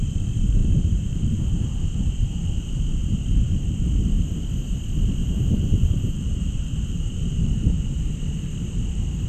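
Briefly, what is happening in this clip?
Steady insect chorus, a continuous high-pitched chirring, over a louder, uneven low rumble.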